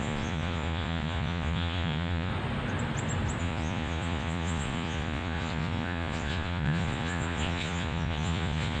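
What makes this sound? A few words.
outdoor ambience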